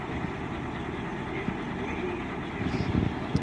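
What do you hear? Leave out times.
Steady low hum of road traffic and a nearby idling vehicle.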